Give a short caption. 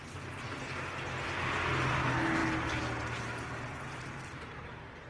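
Tap water running into a laundry sink, with small splashes and knocks from hands working in the water.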